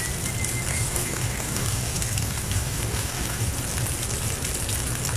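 Rain falling on a street and rooftops: a steady hiss with a low rumble beneath it. A thin steady high tone sounds for about a second and a half near the start.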